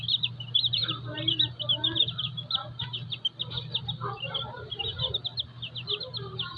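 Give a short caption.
A brood of chicks peeping rapidly and continuously, with a hen clucking softly among them over a low steady hum.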